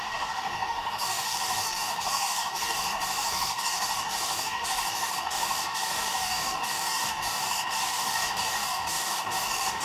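Compressed-air mini spray gun hissing as it sprays paint, starting about a second in and stopping for brief moments many times as the trigger is let go, over a steady hum.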